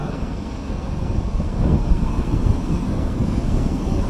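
Wind buffeting the microphone over the steady wash of surf on the beach. A brief faint call sounds right at the start.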